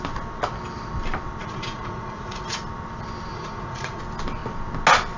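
Soft clicks and taps of trading cards being handled and set down, with one sharper click about four and a half seconds in.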